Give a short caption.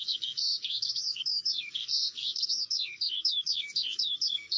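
Bird chirping in a fast, unbroken run of short high chirps.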